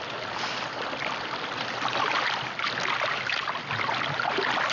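Footsteps splashing in a shallow creek, in irregular splashes that grow louder from about two seconds in, over the steady sound of running water.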